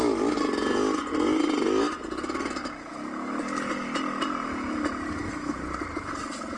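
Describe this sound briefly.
Dirt bike engine running and revving, with clatter and scraping from the bike over rough ground; the pitch wavers with loud swells.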